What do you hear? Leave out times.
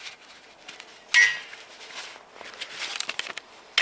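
Sharp metallic clinks of a folding saw being opened and its metal parts snapping into place.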